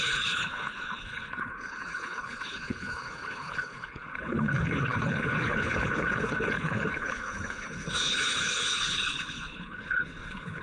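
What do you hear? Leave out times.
Scuba diver breathing underwater through a regulator.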